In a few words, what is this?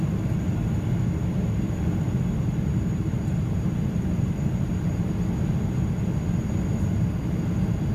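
jet engine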